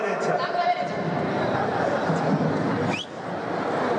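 Chatter of several voices at once, children and adults talking over a steady background of crowd noise, with a brief rising high-pitched glide about three seconds in.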